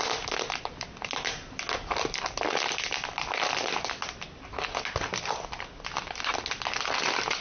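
Clear plastic bag crinkling softly in irregular bursts as a squishy toy sealed inside it is squeezed and turned in the hands.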